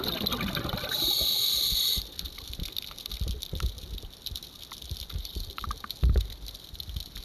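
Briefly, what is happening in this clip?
Scuba diver breathing underwater through a regulator.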